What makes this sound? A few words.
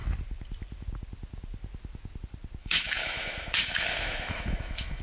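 shotgun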